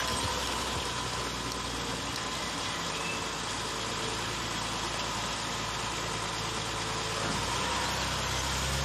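A car engine running steadily, a low hum that grows a little louder about seven and a half seconds in.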